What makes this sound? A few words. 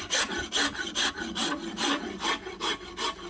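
hand file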